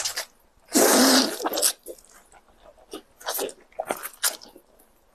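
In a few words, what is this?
noodle slurping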